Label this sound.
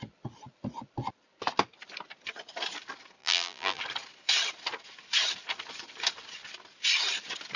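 knife sharpening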